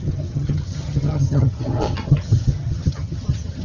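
Footsteps and shuffling as several people get up and walk across the floor: irregular low knocks, with faint chatter of voices in the room.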